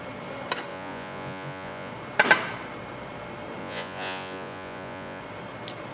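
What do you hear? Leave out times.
Metal spoon and chopsticks clicking and knocking against a stainless steel bowl and small side dishes during eating: a handful of short clinks.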